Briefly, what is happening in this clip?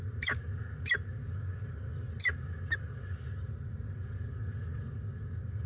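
Peregrine falcon calling at the nest during a feeding.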